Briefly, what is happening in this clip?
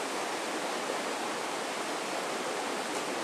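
Swift river rapids rushing steadily over rocks, a constant even roar of whitewater.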